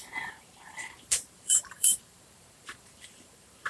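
A few sharp clinks, the two loudest about half a second apart near the middle, as a paintbrush is knocked against a hard container. A few faint, soft sounds come just before them.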